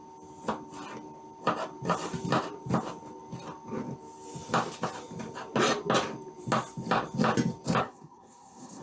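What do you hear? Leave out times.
Quick, irregular small clicks and taps of fingers picking sweetcorn kernels and mushroom slices off a metal platter and dropping them onto pizza dough on baking trays, over a faint steady hum.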